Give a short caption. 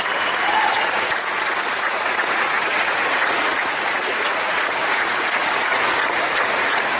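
Audience applauding steadily, an unbroken round of clapping with a few voices calling out over it.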